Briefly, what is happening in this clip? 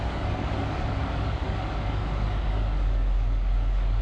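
A car engine running steadily close by.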